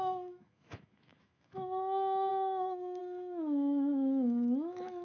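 A person's voice humming long, drawn-out notes as an eerie ghost's moan: one short note, a pause, then one long note that slides down in pitch, dips and rises again near the end.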